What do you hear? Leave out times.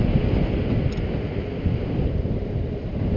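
Steady wind rush on a bike-mounted GoPro's microphone while cycling at speed, with low road and traffic rumble underneath.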